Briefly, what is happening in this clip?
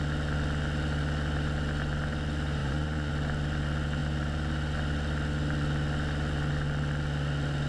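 Piper Colt's Lycoming O-235 four-cylinder engine and propeller running at a steady cruise setting in flight, heard from outside the cabin as an even, unchanging drone.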